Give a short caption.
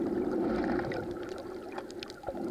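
Muffled underwater water noise heard through a waterproof camera held under the surface.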